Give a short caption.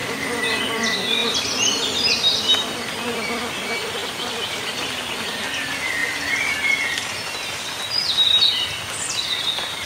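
Birds chirping and singing, many short calls coming and going over a faint hiss.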